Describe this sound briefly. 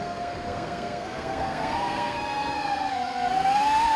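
Electric motors and propellers of a small camera drone whining steadily, the pitch wavering up and down as the throttle changes.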